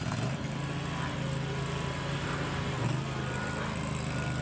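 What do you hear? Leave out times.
Engine of a stand-on mini track loader (skid steer) running steadily under load as it drives over gravel and works its bucket. Higher tones rise, fall and come and go over the engine note as the machine moves and the bucket is raised and lowered.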